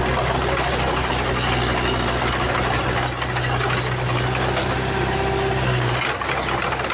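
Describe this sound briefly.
Komatsu bulldozer's diesel engine running steadily under working load, with frequent metallic clanks and rattles over the engine drone.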